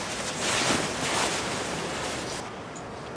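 A soft, steady rushing noise with gentle swells and no distinct events, like background ambience. It dips a little near the end.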